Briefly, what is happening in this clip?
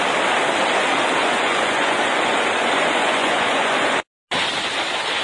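Heavy rain pouring down in a steady, dense hiss.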